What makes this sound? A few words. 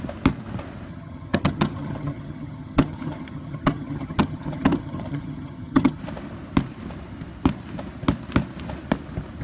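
fireworks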